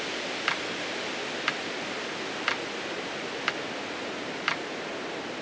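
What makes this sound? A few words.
metronome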